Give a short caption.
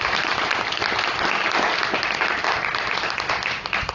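Audience applauding.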